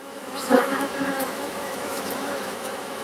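Honey bees buzzing around an open hive and a frame of brood comb, a steady hum that swells about half a second in.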